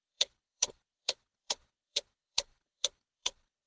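Countdown timer ticking like a clock, one short, even tick a little more than twice a second, counting down the time left to answer the question.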